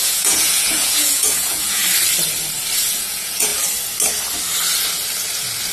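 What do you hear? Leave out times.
Metal spatula stirring and scraping drumstick and potato pieces in a thick mustard-poppy paste in a metal kadai, with a steady sizzle of frying as the paste is fried down. Sharp knocks of the spatula against the pan come at uneven intervals, about seven in all.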